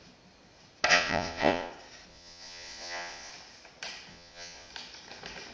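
Handmade cardboard model rifle being handled: a quick group of three knocks about a second in, then scattered faint taps of cardboard parts against each other and the table, over a steady hiss.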